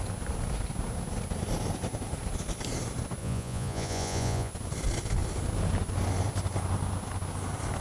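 Wind buffeting the microphone outdoors, a low, uneven rumble.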